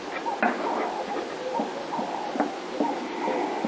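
Filler spreader scraping body filler across a car panel. Faint squeaks and a few light clicks, the sharpest about half a second in.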